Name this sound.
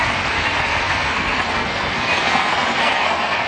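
diesel train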